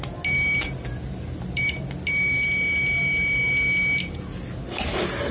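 Multimeter's continuity buzzer beeping as its probes touch motherboard contacts: a short beep, a very brief one, then a steady high-pitched beep of about two seconds, each one a sign of an electrical connection between the probes. Near the end there is a sharp click and some rustling.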